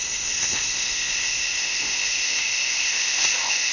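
Water spraying through the gaps of a leaking metal door in a dam's tower and running down its face, a steady hiss. A couple of faint clicks sound over it.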